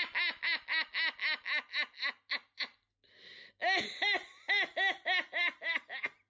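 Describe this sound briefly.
A person laughing hard.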